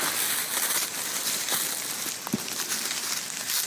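Dry leaf litter crunching and crackling in a few sharp crinkles, about a second in, near two seconds and near the end, over a steady high hiss.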